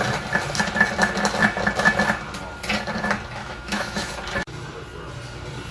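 Instant coffee being beaten in a metal bowl: fast, rhythmic clicking and scraping at about four or five strokes a second, which stops abruptly a little over four seconds in.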